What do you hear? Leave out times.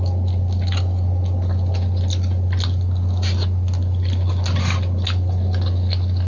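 Close-miked mouth sounds of chewing baked salmon: scattered wet clicks and smacks.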